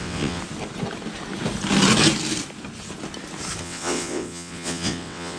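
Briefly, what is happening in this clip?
Footsteps and the rustle of a jacket and delivery bag while walking down a hallway, with a few brief rustling bursts and sharp clicks.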